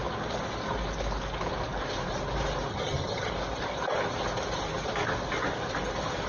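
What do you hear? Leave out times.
Adobo frying in a non-stick frying pan as it is stirred with a spatula, with occasional clicks of the spatula on the pan.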